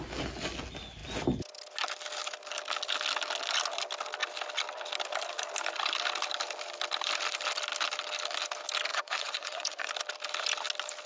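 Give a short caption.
Fabric crackling and rustling as hands press and smooth it onto a spray-glued door trim panel, many small irregular crackles and ticks, with a faint steady tone underneath.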